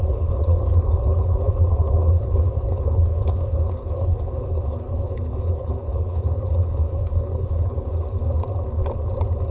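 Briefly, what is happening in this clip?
Steady low rumble of riding a bicycle: wind and road noise on the microphone.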